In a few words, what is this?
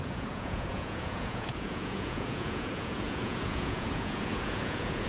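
river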